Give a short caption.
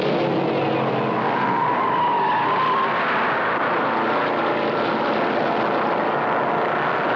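1963 NASCAR V8 stock cars racing, their engines running hard in a steady, continuous din.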